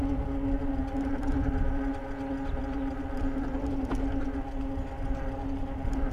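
Eahora Juliet e-bike cruising on pavement: a steady pitched hum from the moving bike, with low wind rumble on the microphone. A single brief click comes about four seconds in.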